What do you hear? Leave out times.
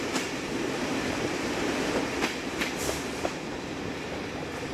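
X 2800 diesel railcar running at speed inside a tunnel: a steady engine and wheel rumble with clicks of the wheels over the rails.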